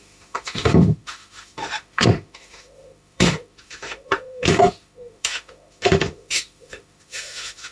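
Plastic spring clamps being squeezed open and pulled off a glued plywood cut-out and set down: a string of separate sharp plastic clacks and knocks, about one a second, with light handling rustle in between.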